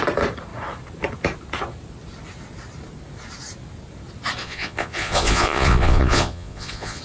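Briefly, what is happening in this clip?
A hardcover picture book being handled and its pages turned: faint scattered paper rustles.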